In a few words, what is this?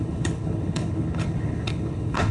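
trading cards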